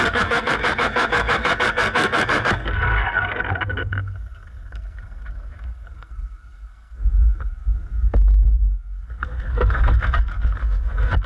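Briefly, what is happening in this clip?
DJI Phantom quadcopter's motors and propellers running at speed with a rapid, even chopping.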